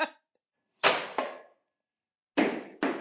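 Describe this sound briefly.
3D-printed plastic ball-peen hammer striking a large nail into a pine board.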